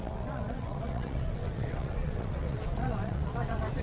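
Background chatter of a crowd of people talking, with no one voice standing out, over a steady low rumble.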